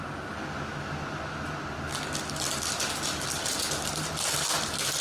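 Foil trading-card pack being torn open by hand, its wrapper crinkling. The crinkling begins about one and a half seconds in and is loudest shortly before the end.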